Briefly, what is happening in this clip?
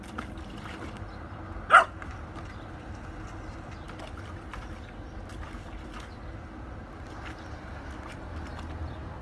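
Puppy splashing and pawing at the water in a plastic paddling pool.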